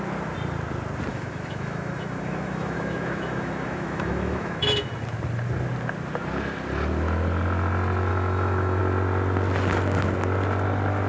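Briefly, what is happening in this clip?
Motorcycle engine running under way in traffic, with wind and road noise.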